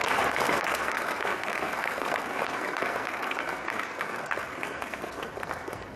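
Audience applauding, the clapping slowly dying away over several seconds.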